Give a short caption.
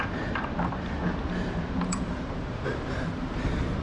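Climbing rope being clipped into a quickdraw carabiner.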